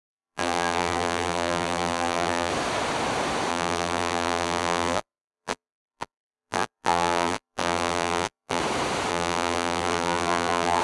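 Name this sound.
waterfall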